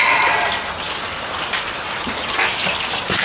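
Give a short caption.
A rubber broom sweeping a concrete patio.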